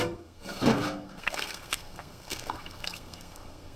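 A metal ladle clanks against a large cast-iron cauldron, with a sharp knock at the start and another near the end. Broth is scooped and poured, trickling and splashing into the pot.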